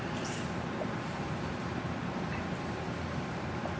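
Steady low room noise, an even rumble with no distinct events.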